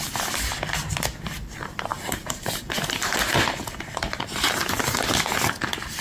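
Frosted plastic bag crinkling and rustling as it is handled and opened around the drone, a stream of small crackles with a louder one about three seconds in.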